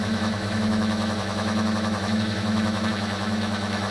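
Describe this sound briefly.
Tricopter's electric motors and propellers in flight, heard close up from the onboard camera: a loud, steady, even-pitched hum.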